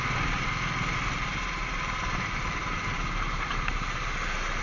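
Royal Enfield Thunderbird 350's single-cylinder engine running steadily while the motorcycle is ridden, under an even hiss of road and wind noise.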